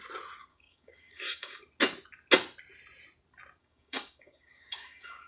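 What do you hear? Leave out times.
Close-up mouth sounds of eating juicy ripe mango: wet slurping, sucking and chewing in irregular bursts, with a few sharp lip smacks.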